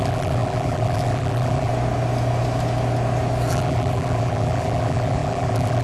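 A steady machine hum with a low tone and a higher tone, unchanging throughout, with a few faint crackles as electrical tape is pulled and wrapped around a coax connector.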